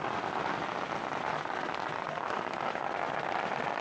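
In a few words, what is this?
firecrackers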